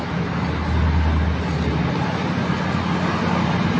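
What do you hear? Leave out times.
Street traffic: steady road noise from passing cars.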